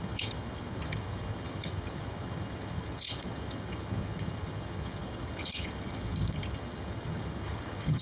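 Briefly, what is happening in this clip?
Scattered light clicks and taps of small kitchen utensils (a piping bag and wooden chopsticks) handled over a parchment-lined board.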